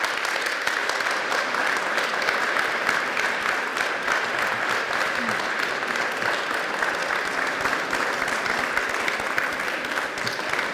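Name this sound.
applause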